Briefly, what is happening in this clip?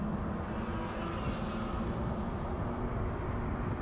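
Riding along with a group of electric bikes: steady wind rumble on the camera's microphone and tyre hum, under the thin whine of electric motors that slowly rises and falls in pitch.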